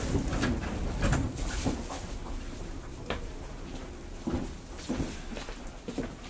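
Interior sound of a Tokyu 8500-series electric train car: a low rumble with irregular knocks and clatters.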